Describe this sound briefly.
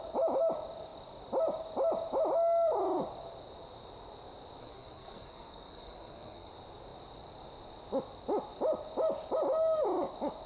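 A person's imitation of a barred owl's hoot, given as a locator call to make turkeys gobble: three rounds of quick hoots, each ending in a longer hoot that slides down in pitch.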